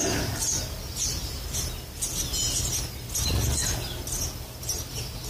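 Sparrows chirping at the nest while an adult feeds the chicks: short high chirps, several in the first second and more scattered after. A dull low bump sounds about three and a half seconds in.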